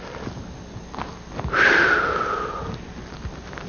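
A man's audible breath out, a breathy rush of about a second that starts about two seconds in and fades away.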